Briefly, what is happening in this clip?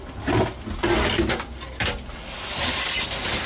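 Irregular knocks, clicks and rustling from hands handling a power cable, plug and plastic casing among clutter.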